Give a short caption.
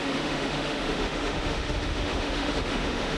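Falcon 9 on the launch pad in startup with liquid oxygen venting: a steady rushing hiss over a constant low hum.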